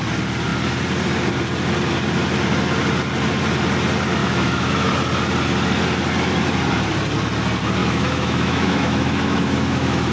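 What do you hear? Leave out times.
Sonalika DI-50 RX tractor's diesel engine running steadily as the tractor drives across a grass field, heard from the driver's seat.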